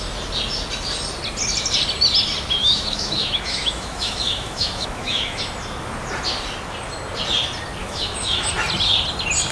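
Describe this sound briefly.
Small songbirds chirping and singing throughout.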